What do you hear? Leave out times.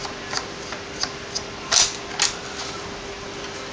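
Irregular sharp plastic clicks and taps, a few of them loud, from the display bezel of an MSI CR500X laptop being worked loose by hand and with a screwdriver, its clips snapping free.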